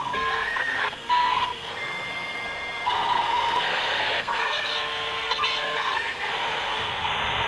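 Dial-up modem connecting: bursts of steady dialling and handshake tones, a single held high tone about two seconds in, then a hissing rush of noise from about three seconds on as the modems negotiate the link.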